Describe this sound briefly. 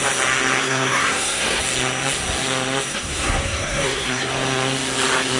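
Ryobi 1600 PSI electric pressure washer running, a steady motor-and-pump hum under the hiss of the water jet spraying against a car.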